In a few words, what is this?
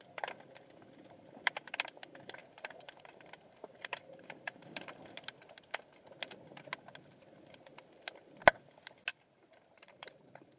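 underwater clicks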